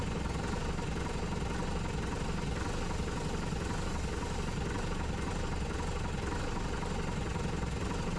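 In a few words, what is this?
diesel engine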